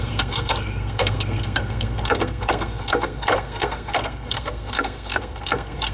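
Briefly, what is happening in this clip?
Socket ratchet clicking as the 15 mm bolts of a manual belt tensioner are loosened on a Jeep 4.0L straight-six, with scattered metal-on-metal knocks of the tool against the engine.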